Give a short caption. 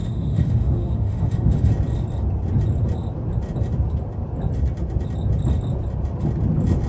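Steady low rumble of a passenger train running along the line, heard from inside the carriage. A faint high-pitched chirping comes and goes over it.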